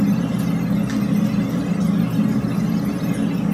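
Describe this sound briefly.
Steady low background noise inside a drainpipe, picked up by a recorder lowered about five feet down the pipe under a cushion. No air-horn blast stands out.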